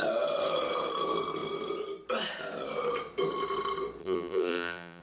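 A woman burping loudly: one long, drawn-out burp of about two seconds, then three shorter burps in quick succession.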